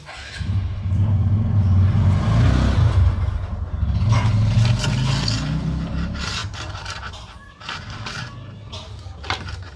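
Close-up rubbing and scraping as a plastic bottle is pushed and worked into place against a motorcycle's underside, dense and rumbling for several seconds before easing off. A short sharp click comes near the end.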